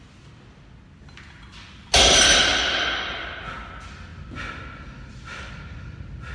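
Heavily loaded barbell with bumper plates landing on the rubber gym floor at the end of a deadlift rep about two seconds in: one heavy thud with a metallic ring from the bar and plates that fades over about a second and a half. A few fainter knocks follow.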